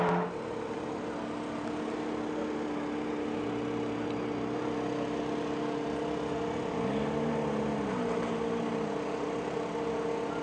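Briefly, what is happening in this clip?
Ferrari 430 Scuderia's 4.3-litre V8 idling steadily as the car creeps along.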